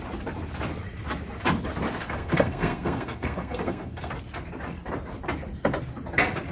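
Sheep and a Garut ram moving about at wooden feeding pens, making irregular knocks and scuffs. A few louder knocks come about two and a half and six seconds in.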